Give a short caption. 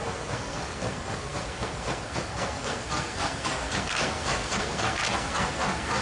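Steam locomotive approaching.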